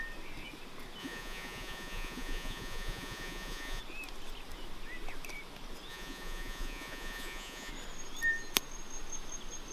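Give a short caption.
Outdoor ambience: a steady hiss with scattered short bird chirps and a few sharp clicks.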